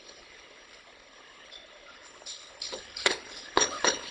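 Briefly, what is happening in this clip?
Hand tools clinking and tapping against a steel excavator track roller and its pins, sharp separate metallic strikes with a light ring.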